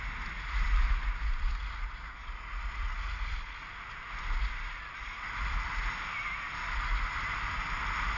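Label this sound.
skis on snow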